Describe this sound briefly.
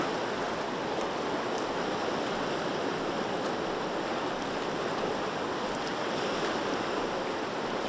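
Upper Sacramento River rushing over rocks in a fast riffle.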